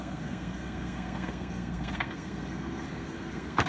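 JCB 3DX backhoe loader's diesel engine running steadily under digging work, with two short knocks from the backhoe bucket, the louder one near the end.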